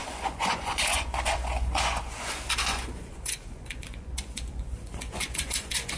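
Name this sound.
screws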